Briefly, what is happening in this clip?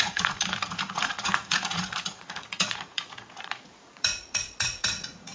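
Wire balloon whisk beating eggs in a glass mixing bowl: a fast, dense clatter of the wires against the glass.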